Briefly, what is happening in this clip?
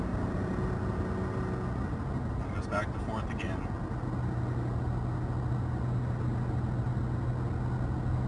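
Engine drone heard inside the cab of a Toyota Tacoma, its 3.5-litre V6 pulling steadily in drive.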